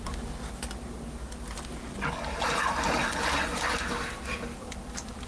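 Old cast-iron bench vise being closed on a wooden block and a metal spoon-lure blank, the blank being pressed into shape: a rough scraping and rattling stretch with clicks in the middle, then a few sharp metallic clicks near the end.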